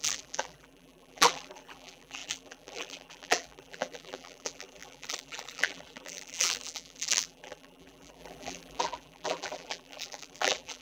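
Plastic trading-card pack wrappers crinkling and crackling as they are handled and pulled open, in irregular sharp crackles; the loudest comes about a second in.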